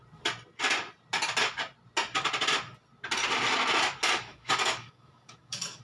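Stack of thin gold bangles clinking against each other as they are turned in the hand, in a string of short jingles over about five seconds, the longest a little before the end.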